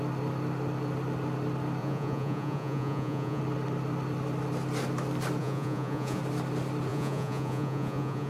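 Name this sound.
machine hum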